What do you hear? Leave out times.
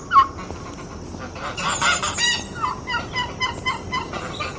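Domestic turkeys gobbling.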